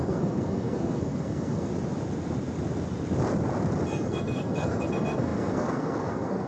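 Wind buffeting the microphone and steady road rumble from riding in an open vehicle at speed. Short high beeps come in a quick run about three and a half seconds in and once more near the end.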